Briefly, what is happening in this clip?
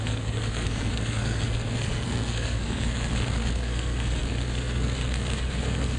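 Heavy rain hitting a moving car and tyres hissing through standing water on the road, heard from inside the cabin, over a steady low engine hum.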